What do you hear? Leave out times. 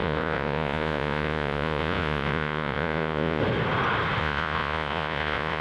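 Airbus A321 jet engines at takeoff power on the takeoff roll, a steady distant roar heavy in the low end.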